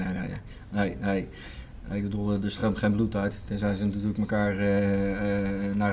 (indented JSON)
{
  "title": "Wijkagent Arthur is gespitst op geluiden",
  "date": "2011-09-09 15:30:00",
  "description": "Wijkagent Arthur vertelt over de geluiden van de Stevenshof en hoe hij luister als agent",
  "latitude": "52.15",
  "longitude": "4.45",
  "altitude": "1",
  "timezone": "Europe/Amsterdam"
}